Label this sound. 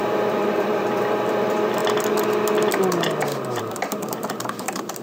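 blender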